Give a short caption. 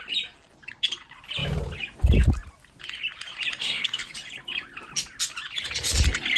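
Several budgerigars chattering and chirping: a busy, unbroken stream of quick high chirps and warbles. A few dull low thumps come through the chatter.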